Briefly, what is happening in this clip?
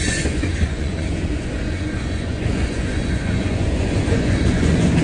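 Freight cars of a long mixed train rolling past: a loud, steady rumble of steel wheels on rail with clatter over the joints, swelling and easing as cars go by, and a thin wheel squeal now and then.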